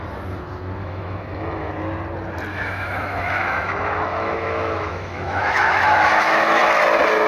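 Cars drifting on a track: engines revving up and down with tyres squealing. The loudest pass comes near the end, as a Mustang slides by in tyre smoke.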